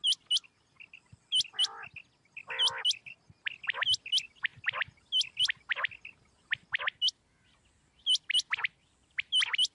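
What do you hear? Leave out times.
Common quail (batair) calling over and over.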